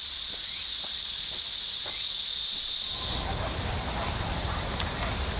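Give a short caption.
Steady high-pitched chorus of insects such as crickets.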